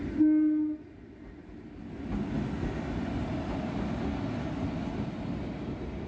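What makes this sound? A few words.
train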